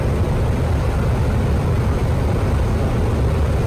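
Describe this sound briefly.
Twin-turboprop jump plane's engines at climb power, heard through an open jump door together with the rush of air, loud and steady throughout as the aircraft takes off and climbs.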